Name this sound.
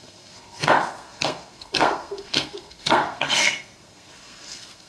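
knife chopping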